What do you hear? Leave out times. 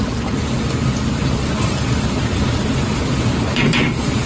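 Ground pork sizzling in a wok. A metal ladle clacks against the wok while stirring.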